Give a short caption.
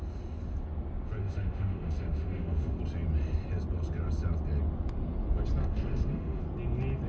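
Steady deep road and engine rumble inside a car cruising at motorway speed, with faint talk from the car radio underneath.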